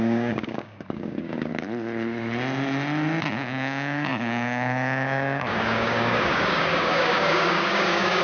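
Rally car engine accelerating hard, climbing in pitch and dropping back at each upshift about once a second, with a brief lift about half a second in. About five and a half seconds in it cuts off abruptly and a steady rushing noise takes over.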